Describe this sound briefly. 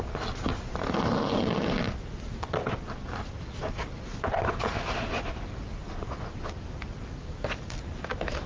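Hand-sewing a leather knee patch onto waxed cotton pants with whip stitches: nylon dental-floss thread drawn through the leather and fabric in short rasps, among scattered small clicks and rustles of handling.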